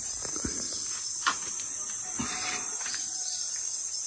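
Steady high-pitched chorus of insects. A sharp click sounds at the very start and a fainter click about one and a half seconds in.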